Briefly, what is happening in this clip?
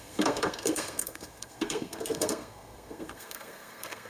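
Hand tools on the top mount of a Mercedes R107 rear shock absorber: a wrench and a shaft-holding tool clinking and rattling against metal.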